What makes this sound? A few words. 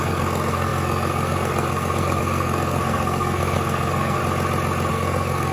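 diesel engine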